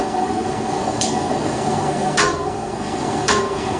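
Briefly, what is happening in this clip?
A large aluminium pan of saffron water and rice boiling hard over a burner: a steady hiss and hum.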